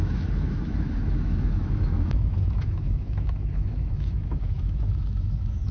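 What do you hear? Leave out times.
Car driving along a gravel road, heard from inside the cabin: a steady, loud low rumble of engine and road noise with occasional faint ticks.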